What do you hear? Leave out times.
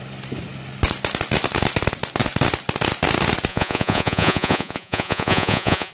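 Fireworks going off.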